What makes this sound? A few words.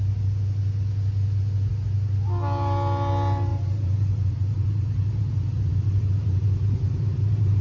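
train horn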